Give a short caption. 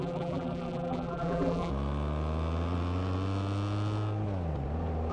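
Motorcycle engine, its pitch climbing and dropping several times as it accelerates and slows.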